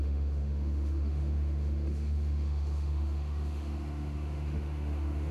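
Outboard motor running steadily at cruising speed, with the rush of wind and water from the boat's wake.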